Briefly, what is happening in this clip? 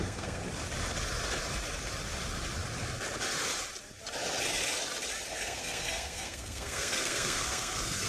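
Wind buffeting the action camera's microphone and skis running over firm groomed snow.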